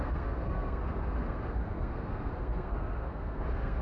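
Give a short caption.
Strong wind buffeting the camera microphone: a loud, continuous low rumble.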